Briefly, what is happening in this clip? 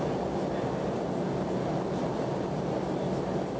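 Steady airliner cabin noise: the drone of the engines and rushing air, with a steady low hum underneath.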